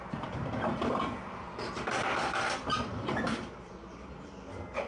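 Kitchen handling noises: a noisy scrape lasting about a second, about two seconds in, and a couple of sharp knocks near the end.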